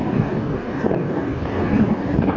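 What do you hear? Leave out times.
Electric-hauled freight train passing close by without stopping.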